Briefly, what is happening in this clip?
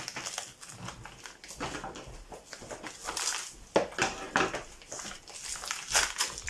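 Plastic packet of frozen cream being crinkled, cut open with scissors and peeled off the frozen block: irregular crackling and rustling.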